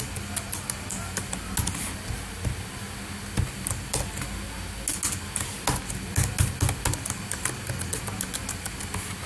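Computer keyboard being typed on: irregular keystrokes entering a password, some in quick runs, with a short pause early on between bursts.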